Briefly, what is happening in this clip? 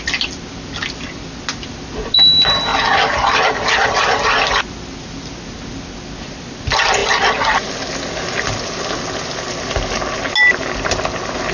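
Kitchen cooking sounds.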